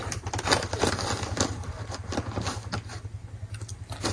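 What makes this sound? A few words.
plastic bag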